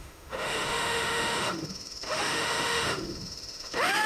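Motor-driven truck-camper jacks running in short runs of about a second with brief pauses, the pitch rising as the motor spins up at each start, lowering the camper onto the truck bed.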